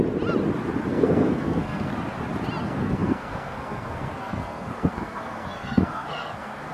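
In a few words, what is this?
wind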